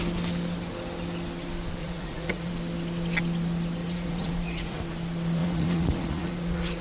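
A few light clicks and rustles of wood and dry grass as a bow drill kit (elderberry spindle and fireboard, bow strung with a bootlace) is handled and set in place, over a steady low hum.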